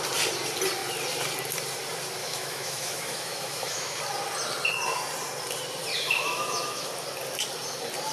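Outdoor ambience: a steady faint hiss with scattered small clicks, a few short high chirps in the middle and a single sharp click near the end.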